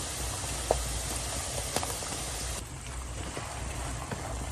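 Oil sizzling in a frying pan as chopped onion deep-fries, a steady hiss with a few sharp pops. A little past halfway, with raw potato sticks in the oil, the sizzle turns quieter and duller.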